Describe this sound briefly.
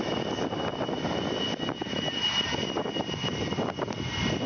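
Large jet aircraft engines running on the airfield.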